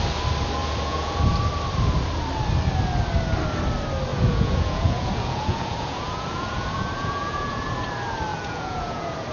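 Two emergency-vehicle sirens on a slow wail, each rising for about three seconds and falling for about three, out of step with each other. One is lower than the other. A low rumble sits under the first half.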